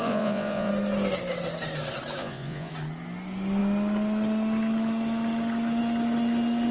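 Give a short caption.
Electric centrifugal juicer's motor running with a steady hum.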